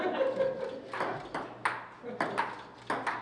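Ping-pong ball knocking against paddles and the table, a run of sharp clicks about two or three a second through the second half.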